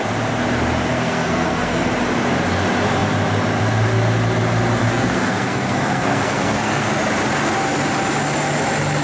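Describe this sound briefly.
JR Central KiHa 85 diesel railcar pulling out of a station: its Cummins diesel engines running under load as the cars roll past.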